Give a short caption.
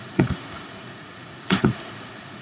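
Computer mouse clicks.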